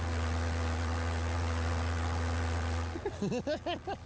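Pulse jet engine running with a loud, steady low drone and hiss, cutting off suddenly about three seconds in.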